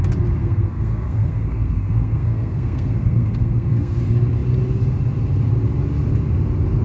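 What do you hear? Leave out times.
A car driving along a road: a steady low rumble of engine and tyres, with an engine hum that drifts slightly up and down in pitch.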